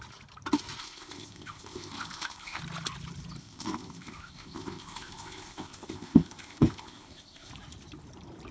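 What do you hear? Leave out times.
Shallow muddy ditch water trickling and sloshing, with a few short knocks and splashes.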